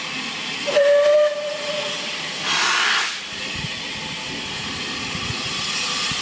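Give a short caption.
Bulleid unrebuilt West Country Pacific steam locomotive 34007 'Wadebridge': a steady hiss of steam.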